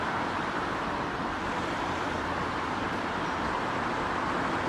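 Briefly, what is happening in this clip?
Train rolling into the station.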